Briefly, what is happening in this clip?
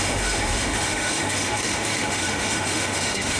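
Steady mechanical running noise, like an engine or machine in the workshop, with a fine rapid ticking and a low hum throughout. A few sharp metallic knocks stand out, from a hammer striking a steel truck leaf-spring bracket.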